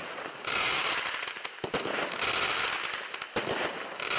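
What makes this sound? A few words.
fireworks cake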